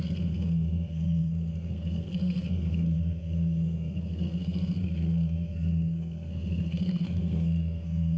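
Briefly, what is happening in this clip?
Shacklock (Fisher & Paykel) Gentle Annie washing machine running, heard from inside the tub.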